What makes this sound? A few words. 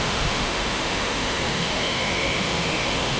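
jet engine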